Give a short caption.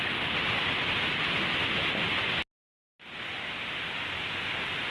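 Heavy rain falling steadily on a lawn and trees: a dense, even hiss.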